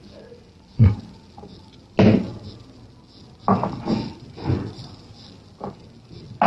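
Small filled glass bottles being handled and set down on a plastic kitchen scale and the bench, giving about eight separate knocks and clinks, the loudest about two seconds in.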